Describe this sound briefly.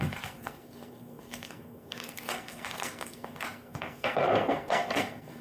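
Crinkling of a small plastic seasoning-style packet being handled and snipped open with scissors.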